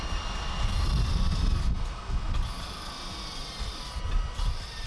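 Kokusan CS110 top-discharge basket centrifuge spinning, its faint motor whine falling slowly in pitch as the basket runs down, over a gusty low rumble.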